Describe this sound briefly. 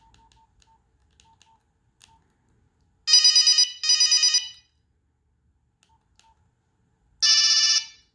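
Nokia 3390 keypad beeps.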